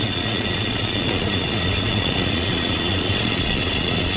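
Carbo 500 drinks carbonator running: a steady mechanical hum with an even hiss as it pulls the carbonated liquid back through its chiller, before any liquid reaches the tap.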